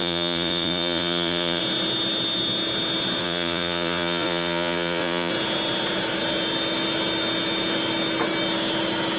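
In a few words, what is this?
motor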